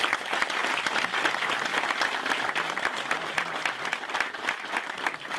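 A small audience applauding: steady, dense clapping that thins out near the end.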